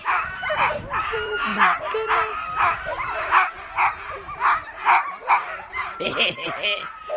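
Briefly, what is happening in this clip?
A pack of harnessed huskies and malamutes barking, yipping and whining over one another without let-up: the eager clamour of sled dogs waiting to run.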